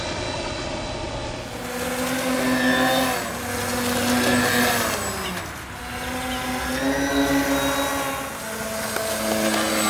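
The twin propeller motors of an IdroJeep RC flying boat running as it taxis fast on the water. Their drone rises and falls in pitch several times as the throttle changes, with the thrust varied between the two motors to steer. The sound changes abruptly about one and a half seconds in.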